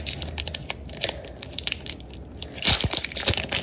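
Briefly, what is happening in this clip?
The wrapper of a 2016-17 Upper Deck Series Two hockey card pack being torn open by hand, crinkling and tearing in irregular crackles.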